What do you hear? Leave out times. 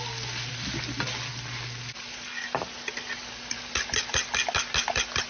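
Diced sausage and onion sizzling in a frying pan, stirred with a wooden spatula that scrapes and taps against the pan in quick clusters of clicks.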